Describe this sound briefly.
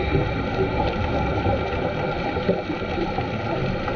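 Underwater ambience picked up by a camera in its housing: a muffled, steady wash of water noise and gurgling.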